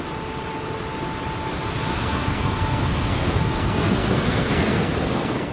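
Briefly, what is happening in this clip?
Small waves washing onto the beach.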